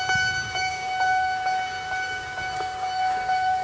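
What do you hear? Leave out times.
Japanese railway level-crossing alarm ringing continuously: one clanging tone repeating rapidly, the warning that a train is approaching the crossing.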